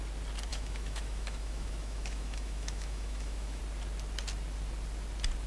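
Computer keyboard keys clicking as a short line of text is typed, in small irregular clusters with one sharper click near the end, over a steady low electrical hum.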